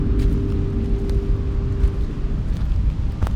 few steps away, river water and concrete wall, cement factory, wind
Sonopoetic paths Berlin
Berlin, Germany, September 2015